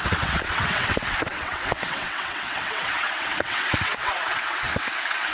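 Shallow creek water rushing steadily over rocks, with scattered irregular knocks.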